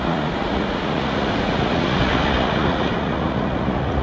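Breaking surf and waves washing through the shallows, a steady rushing noise, with wind on the microphone.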